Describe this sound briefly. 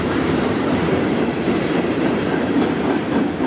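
Freight cars of a CN manifest train rolling past: covered hoppers and tank cars, their steel wheels on the rails making a steady rolling noise.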